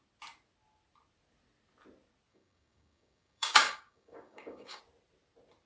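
Plastic clicks from a Husqvarna brushcutter throttle control handle being worked by hand, its trigger and lock button pressed and released. About three and a half seconds in comes a sharp double snap as the spring-loaded trigger returns, followed by a few lighter clicks; the trigger's return spring is working again.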